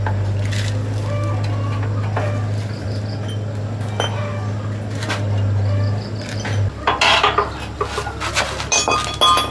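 Metal parts and tools clinking and clanking as a motorcycle's rear wheel hub is worked on by hand, with the sharpest clanks in the last three seconds. A steady low hum stops about six and a half seconds in.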